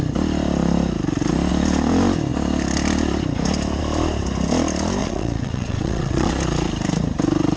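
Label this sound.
dirt bike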